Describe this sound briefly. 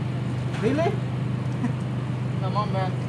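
Steady low hum of wall-mounted air-conditioner units running.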